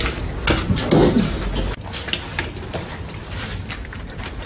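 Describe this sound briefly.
Hands kneading a large mass of risen, sticky hotteok dough in a plastic basin: soft wet squelching and patting.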